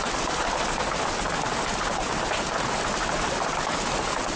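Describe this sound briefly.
Steady rain on window glass mixed with a crackling wood fire, giving many small irregular ticks and pops.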